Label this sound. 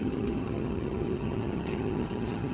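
air compressor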